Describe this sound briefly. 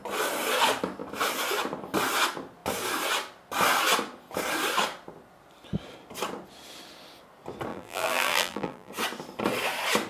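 A plastering trowel scraping Venetian plaster across a thin wooden sample board.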